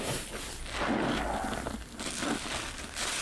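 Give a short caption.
Soapy foam bath sponges squeezed over and over by gloved hands in a sink of thick lather, each squeeze a wet squelch with crackling foam and water squirting out.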